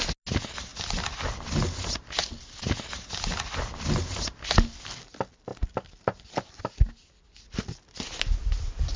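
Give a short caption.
Paper inner sleeve rustling and sliding as a vinyl record is drawn out of it and handled.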